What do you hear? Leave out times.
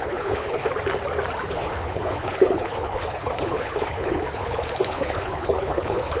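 Stream water trickling and splashing.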